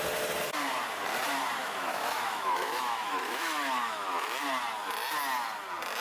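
Racing motorcycle engine being blipped: the revs rise and fall over and over in quick bursts after a steadier note in the first moment.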